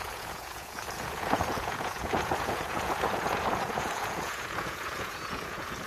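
Wind buffeting the microphone at the seashore: an uneven, rumbling rush, a little stronger for a couple of seconds from about a second in.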